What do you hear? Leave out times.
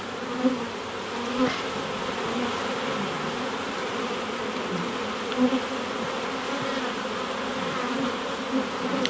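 A swarm of honey bees buzzing in a dense, steady hum with many wavering pitches, from a frame crowded with bees lifted out of a nuc box. A few faint knocks sound now and then.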